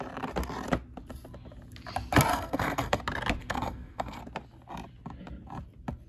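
Plastic Schleich toy horse figures tapping and clicking irregularly on a gritty toy arena floor as they are walked by hand, with a louder stretch of handling noise about two seconds in.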